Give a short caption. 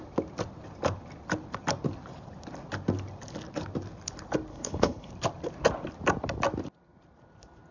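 Hands squeezing and kneading slime, a quick run of sticky clicks and pops.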